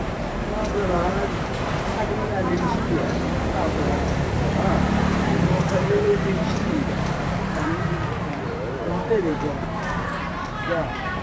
A group of elderly people chatting, Rode NT4, Sony Hi-MD MZ-RH1